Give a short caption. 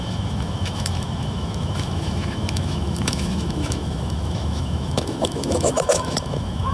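Small wood fire crackling with scattered light pops over a steady low rumble.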